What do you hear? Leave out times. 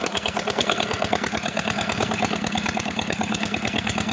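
Old Petter diesel engine running steadily under load, driving a tube-well water pump by a flat belt.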